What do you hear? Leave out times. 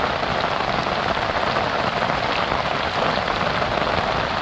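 Steady rain: an even hiss of falling drops that keeps up without a break.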